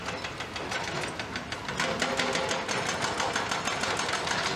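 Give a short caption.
Hydraulic excavators' diesel engines running, with a rapid, steady mechanical clatter.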